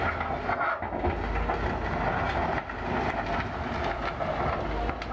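Wheel loader's diesel engine running under load as its bucket pushes a pile of dirt and stones, with steady rattling from the machine and a few sharp clatters near the end.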